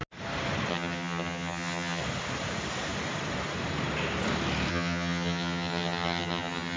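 Diesel engine of a Mercedes-Benz coach running as the bus rolls slowly past at close range. The low rumble grows louder about halfway through as the bus draws alongside, over a steady wash of bus-terminal noise.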